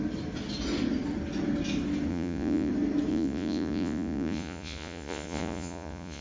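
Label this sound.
machine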